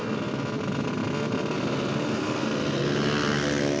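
Several two-stroke drag motorcycles running at high revs together. Over the last second or so one climbs sharply in pitch as it accelerates hard.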